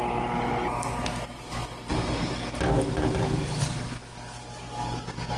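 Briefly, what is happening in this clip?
A steady low hum in a small room, with a few scattered knocks and clicks.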